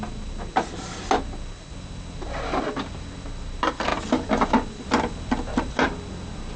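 8-track tape cartridge being handled and pushed into the slot of a Panasonic RE-8080 8-track player: a string of plastic clicks and knocks with a brief rustle, ending in one sharp clack a little over five and a half seconds in as the cartridge goes home.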